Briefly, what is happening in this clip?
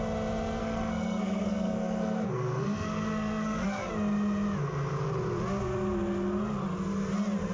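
FPV quadcopter's brushless motors and propellers whining in flight, the pitch rising and falling over and over as the throttle changes.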